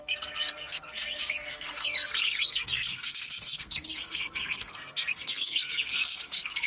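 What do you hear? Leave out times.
A flock of budgerigars chattering and warbling, a dense stream of rapid, high chirps and squawks from many birds at once.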